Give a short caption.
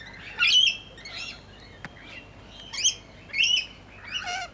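A mixed flock of birds, rainbow lorikeets among them, calling without a break: quick, arching chirps one after another.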